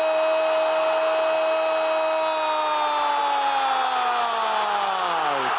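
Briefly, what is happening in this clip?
A male Spanish-language TV football commentator's drawn-out goal cry.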